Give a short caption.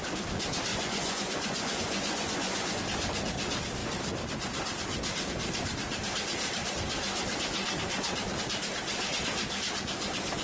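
Steam train hauled by South Australian Railways 620-class Pacific locomotive 621 running up a grade, a loud, steady mix of locomotive and rolling wheel-on-rail noise.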